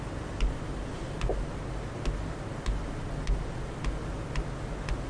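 Footsteps of slippers clicking on a tiled floor, a sharp click a little under twice a second with a soft thud under some of them, and a brief low squeak about one and a half seconds in.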